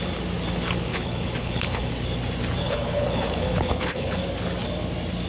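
Night ambience of crickets chirping steadily at a high pitch over a low steady hum, with a few short sharp clicks about one and a half seconds in and again around three and a half seconds in.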